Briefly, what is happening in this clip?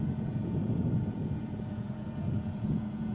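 LPG-fuelled Komatsu forklift engine running with a steady hum as the forklift drives.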